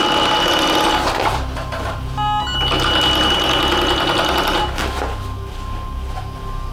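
Union Special 43200G roll-feed chain-stitch hemming machine, dating from 1957, stitching a denim jeans hem. It runs in two stretches of a second or two each, stopping and starting between them, with a brief third spurt near the end.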